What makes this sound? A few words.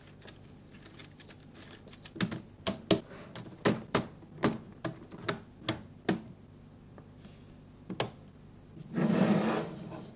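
Lego bricks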